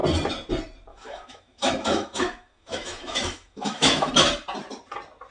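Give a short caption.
Spoons and dishes clattering and scraping during a meal, in several short irregular bursts.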